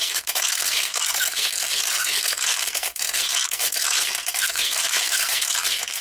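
Dense crackling and rustling noise full of small clicks, cutting off abruptly near the end.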